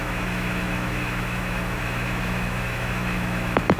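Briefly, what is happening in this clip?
Open radio communications line with no voice on it: steady static hiss with a low hum and a faint high whistle.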